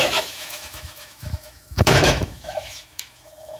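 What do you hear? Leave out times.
Plastic spatula scraping and knocking against a frying pan while cooked ground beef is stirred and chopped up, in a few short bursts.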